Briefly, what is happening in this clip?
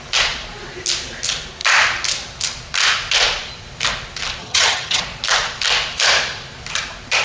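Body percussion by a group of performers: claps, thigh pats and chest slaps in a fast, tightly synchronised rhythm of sharp strikes, some louder accents among them.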